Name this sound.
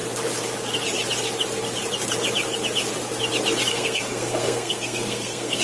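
finch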